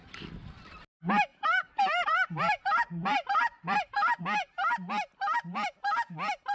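Goose call blown at a flock: loud, rapid, evenly spaced honks, about three a second, each breaking from a low note up to a high one. They start abruptly about half a second in, after a stretch of wind-like noise.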